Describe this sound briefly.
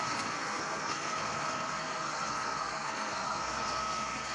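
Electric model train running on its track: a steady rolling noise with a thin, steady whine over it.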